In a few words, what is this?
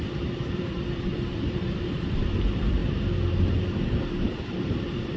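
car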